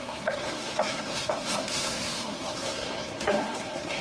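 Food sizzling as it is stir-fried on a hot griddle, with a metal spatula scraping and clicking irregularly against the plate.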